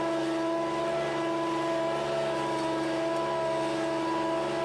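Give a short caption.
Small petrol engine of lawn-care equipment running steadily at constant speed, a loud, unchanging hum.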